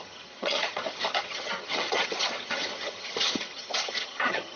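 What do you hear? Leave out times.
Hand tools working on a garden tractor's steel frame and rear-axle housing.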